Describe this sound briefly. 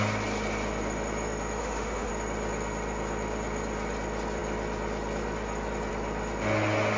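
CNC milling machine cutting steel.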